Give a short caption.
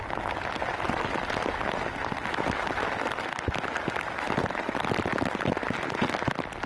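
Steady rain falling on the sea surface and on the boat, with a couple of brief low knocks along the way.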